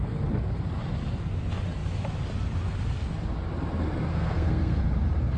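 Wind rumbling on the microphone over motorboat engines and choppy water, as a rigid inflatable boat with twin Yamaha outboard motors passes close by.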